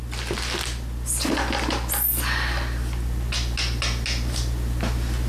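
A package being handled and opened: scattered crinkles, clicks and knocks of packaging, over a steady low hum.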